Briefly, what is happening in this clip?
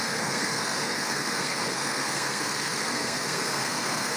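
Rocket car's engine running with a loud, steady, hissing roar on the starting line.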